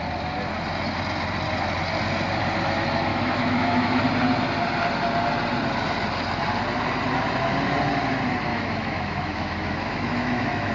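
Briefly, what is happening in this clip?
Nissan Diesel V8 dump truck engine working as the truck drives through soft dirt, its pitch rising and falling with the throttle.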